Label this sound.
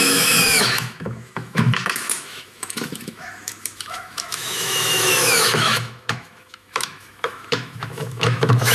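power drill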